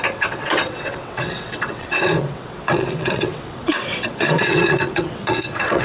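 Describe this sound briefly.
Irregular metallic clicks and clanks of a wrench and long steel cheater bar shifting and grinding on a seized pitman arm nut as it is heaved on.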